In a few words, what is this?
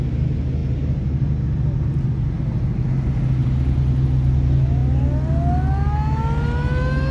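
siren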